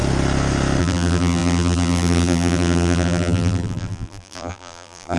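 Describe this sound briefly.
Small dirt bike engine running at a steady speed while the bike lies on its side after a crash.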